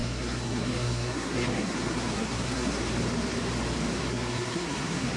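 Steady mechanical hum with a rushing noise: the AccuTab chlorinator's booster pump, just repaired after its motor locked up, running while water flows in through a pipe to fill the slurry tank.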